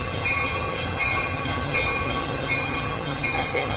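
Amtrak train standing at the station with its engine rumbling steadily, and a short ringing tone repeating about every 0.7 s, like the train's bell before it moves off.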